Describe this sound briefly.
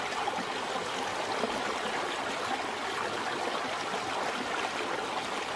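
A small rocky forest stream flowing steadily over stones.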